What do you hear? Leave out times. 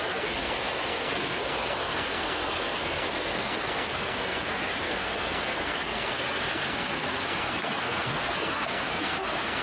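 A small river flowing with a steady rushing sound.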